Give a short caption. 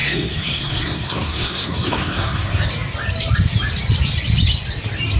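Many caged birds chirping and twittering at once, a dense mix of short high calls, with a few longer, lower calls that fall in pitch.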